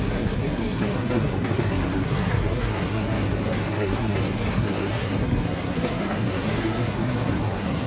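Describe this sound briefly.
Freight train of hopper and box wagons rolling past: steel wheels running on the rails in a steady rumble, with repeated clacks as the wheels cross rail joints.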